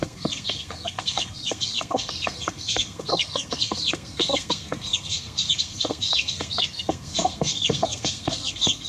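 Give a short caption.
Hen clucking repeatedly in low notes while chicks peep constantly in short, high, falling notes.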